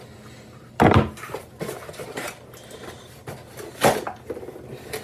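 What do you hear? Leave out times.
Toy packaging being handled: scattered clicks, taps and knocks.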